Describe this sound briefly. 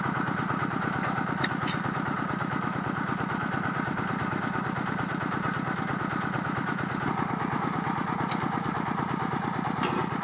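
Drilling rig's engine running steadily.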